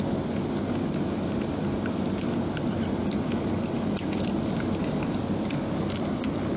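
Cats crunching dry kibble: irregular sharp crunches and clicks throughout, one louder crack about four seconds in, over a steady low background rumble.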